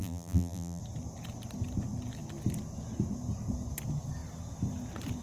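Indistinct background voices murmuring, with scattered sharp clicks and a steady high-pitched hiss.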